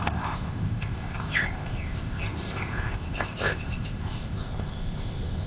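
A few short, high-pitched animal calls with bending pitch, the loudest and shrillest about two and a half seconds in, over a steady low outdoor background hum.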